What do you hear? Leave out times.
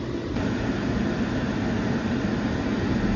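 Car cabin noise while the car is manoeuvred at low speed: a steady low engine and road noise.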